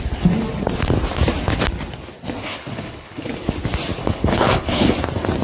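Footsteps and scattered sharp clicks on a hard tiled floor, coming in short irregular clusters with a quieter pause in the middle.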